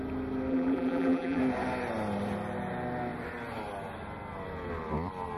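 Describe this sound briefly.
Several NSU Quickly mopeds' small two-stroke single-cylinder engines buzzing at race speed, overlapping at different pitches that slide down as they pass.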